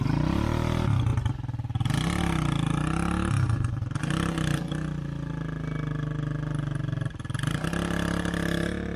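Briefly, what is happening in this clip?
Small motorcycle engine revving up and down again and again as it pulls away carrying a heavy load of logs on a rough dirt track.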